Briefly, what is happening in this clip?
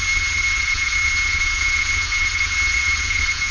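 Steady cabin noise inside a single-engine light aircraft in flight: an even hiss of engine and airflow with a thin, steady high whine running through it and a low rumble underneath.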